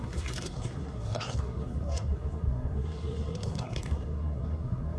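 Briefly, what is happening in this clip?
Water dripping and splashing in a pool's auto-fill valve well as hands and a tool work in it, in a few irregular bursts over a steady low rumble.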